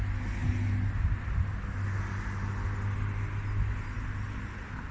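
Road traffic: a nearby vehicle engine hums steadily over a wash of road noise, easing off near the end.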